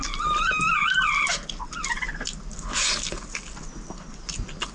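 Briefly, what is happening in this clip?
People eating a meal: chewing, with scattered small clicks and knocks of plates and utensils.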